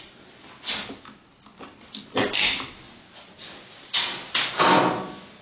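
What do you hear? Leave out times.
Hands handling and tucking a wiring cable behind a motorcycle's front fairing: scattered rustles, scrapes and light knocks of cable against plastic and frame.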